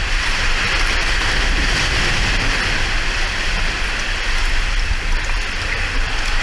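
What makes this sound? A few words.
kayak paddling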